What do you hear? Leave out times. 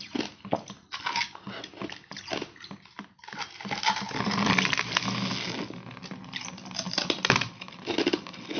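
Biting and chewing a thin sheet of frozen blue-tinted ice, close to the mouth: many sharp cracks and crunches in quick succession, with denser stretches of grinding as the pieces are chewed.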